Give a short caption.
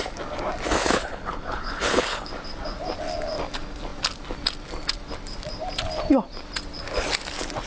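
Slurping and chewing of stir-fried rice noodles.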